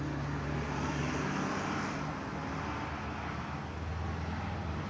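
School bus engines running in a bus lot: a low, steady engine hum, with a swell of hissing noise about one to two seconds in.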